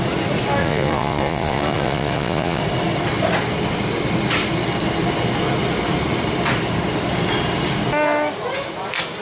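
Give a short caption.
Pork skirt meat sizzling on a charcoal tabletop grill under a steady low rumble, with metal tongs clicking against the grate as the pieces are turned.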